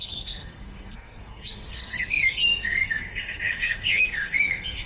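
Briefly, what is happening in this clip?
Several songbirds singing and chirping over one another in bouts of high trills and chirps.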